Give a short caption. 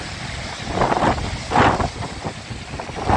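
Storm-force wind buffeting the phone's microphone in irregular gusts, a ragged rumble with sharper blasts.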